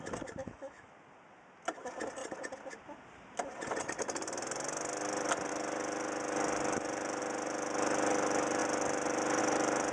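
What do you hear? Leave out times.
Craftsman push mower's 2003 5.5 hp Tecumseh single-cylinder four-stroke engine pull-started.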